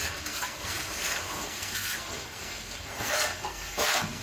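A plastering trowel scraping wet cement plaster on a wall: faint rubbing at first, then two louder scraping strokes about three and four seconds in, and another right at the end.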